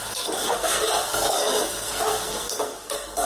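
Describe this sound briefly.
Metal spoon stirring and knocking in a stainless steel cooking pot, with repeated clinks of steel utensils against pots and lids over a steady hiss.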